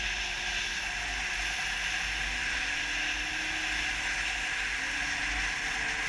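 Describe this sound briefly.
Snowmobile four-stroke engine (2007 Yamaha Attak) running hard at speed.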